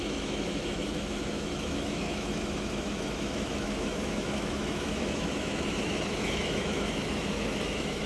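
Engine running steadily at idle, a constant low hum, with a faint hiss swelling in the upper range about six and a half seconds in.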